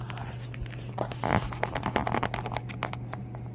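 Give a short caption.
Syrian hamster nibbling a dry, crisp treat.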